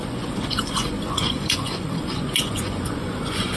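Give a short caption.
Crisp Naju pear being bitten and chewed close to the microphone: scattered wet crunches.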